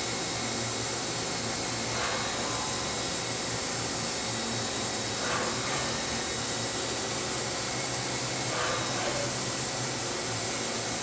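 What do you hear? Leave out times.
Milltronics VM24 CNC vertical machining center running a bolt-hole pattern program over a steady machine hum.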